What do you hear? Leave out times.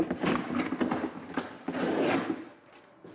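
Shrink-wrapped cardboard card boxes being handled and moved about, with irregular knocks and two louder stretches of scraping and rustling.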